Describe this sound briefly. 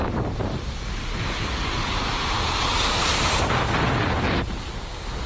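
Ocean surf breaking and washing up the beach, with strong wind buffeting the microphone.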